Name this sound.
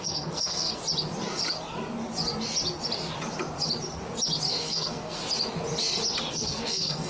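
bird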